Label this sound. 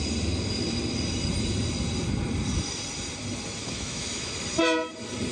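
diesel locomotive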